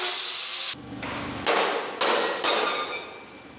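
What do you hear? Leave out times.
Angle grinder with a cutting disc cutting through sheet metal in three passes, its whine dipping and recovering in pitch as the disc bites.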